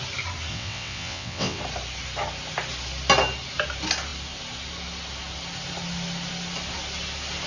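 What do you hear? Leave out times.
Food sizzling as it fries in a pan, with a cooking utensil clicking and scraping against the pan as it is stirred.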